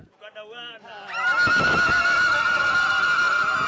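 Loud, high-pitched ululation from a crowd, starting about a second in and held on one trembling pitch. A man's chanting voice is heard briefly before it.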